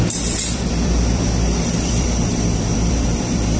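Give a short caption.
Steady low rumble.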